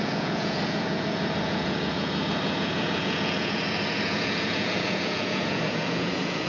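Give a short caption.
Simulated diesel engine sound of a radio-controlled Kenworth heavy-haul truck model, running steadily at a low, even pitch.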